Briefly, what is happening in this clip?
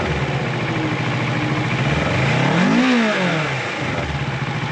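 Kawasaki Ninja 650's 649cc parallel-twin engine idling steadily.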